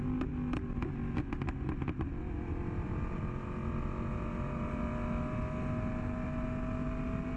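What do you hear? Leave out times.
Yamaha R1M's crossplane inline-four through an SC Project exhaust, running at fairly steady revs while riding, with loud wind rush over the microphone.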